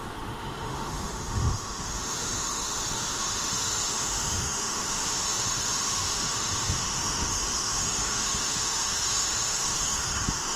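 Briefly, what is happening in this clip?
Air spray gun hissing steadily as it lays a cross coat of metallic base coat to even out striping.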